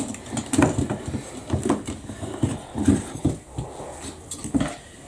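Irregular hollow knocks and clatter of a motorcycle's plastic fuel tank being handled, as hands work a fitting at its opening, about a dozen knocks at uneven spacing.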